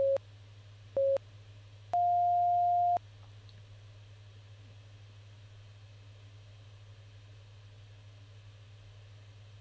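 Interval timer countdown beeps: two short beeps about a second apart, then a longer, higher beep marking the start of the work interval. After it only a steady low hum remains.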